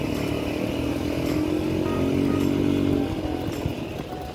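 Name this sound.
minibike engine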